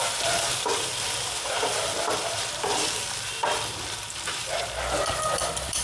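Boneless chicken pieces frying with onion and a ground spice paste in a non-stick frying pan, sizzling steadily as a wooden spatula stirs and scrapes them. The spatula knocks on the pan a few times, and near the end come several quick light clicks.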